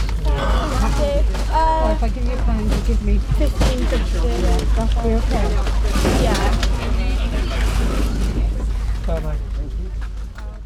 Outdoor Market Voices - Tewkesbury, Gloucestershire, UK
A short glimpse into the market atmosphere of traders and customers. Recorded with a Mix Pre 3 and 2 Beyer lavaliers.
England, United Kingdom, 11 August 2019